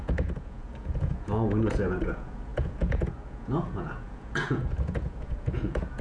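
Computer keyboard typing: runs of quick key clicks with short pauses between them.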